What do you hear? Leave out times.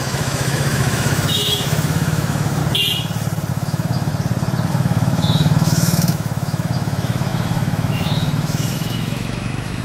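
Street ambience with a motorcycle engine running steadily underneath and a few faint, short, high chirps now and then.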